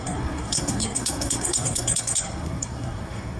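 A dog's metal collar tag jingling in a quick run of about a dozen clinks lasting under two seconds, over a steady low outdoor rumble.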